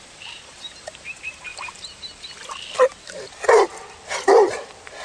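A dog barking four times, short barks about a second apart, starting about halfway through. The barks are its answer to a spoken counting question, 'seven minus four'.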